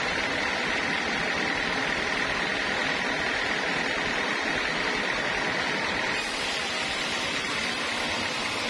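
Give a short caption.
Large band sawmill cutting a teak log lengthwise: the motor-driven band blade runs steadily through the wood, making a continuous, dense rasping whine.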